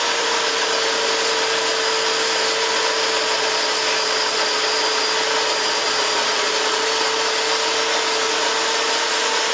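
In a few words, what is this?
chainsaw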